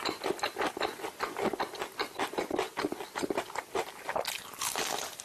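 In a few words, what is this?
chewing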